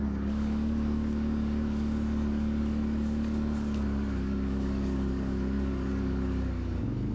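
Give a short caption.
ATV engines running and revving off-road, the engine note rising and falling with the throttle. The sound changes abruptly a few times where separate riding shots are joined.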